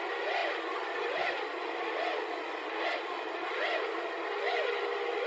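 Emergency Alert System-style alarm: a wailing siren tone that sweeps up and down about once every 0.8 seconds over a steady droning tone.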